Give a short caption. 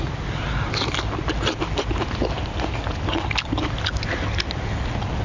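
Close chewing and mouth sounds of a man eating grilled fish and sticky rice, picked up by a lapel microphone, with many small clicks and crackles over a steady low rumble.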